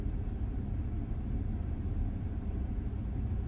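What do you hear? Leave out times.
Road noise inside a vehicle driving on a sand beach: a steady low rumble of engine and tyres.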